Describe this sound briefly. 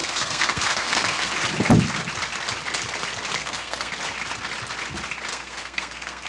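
A large indoor audience applauding.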